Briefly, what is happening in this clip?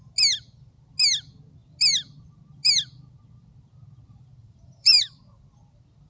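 A small bird calling: ten short, shrill, down-slurred calls.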